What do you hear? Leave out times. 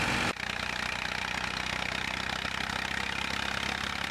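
Massey Ferguson tractor engine running steadily while driving a wheat thresher, the thresher's drum and pulleys adding a dense, steady mechanical clatter and whir.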